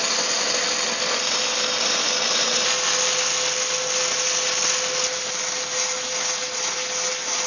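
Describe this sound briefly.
MIG welder arc crackling on steel.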